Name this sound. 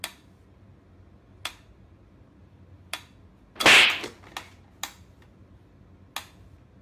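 metronome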